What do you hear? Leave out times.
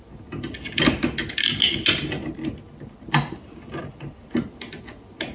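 Stiff copper house wires and a plastic wall outlet being handled as the wires are bent and pushed into the outlet's back.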